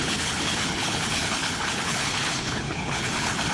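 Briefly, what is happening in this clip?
Freight train's cars rolling past at speed.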